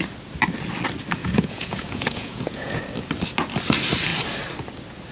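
Plastic clicks and light knocks of a Rubik's Cube being handled and twisted while it is worked at to be pried apart to the core, with a brief scraping rustle about four seconds in.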